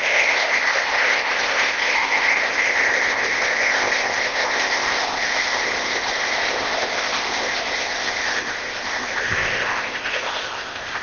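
Gravel and water tumbling and rattling steadily inside the rotating steel drum of a tractor PTO-driven three-point concrete mixer, with the tractor's engine running underneath as a low hum.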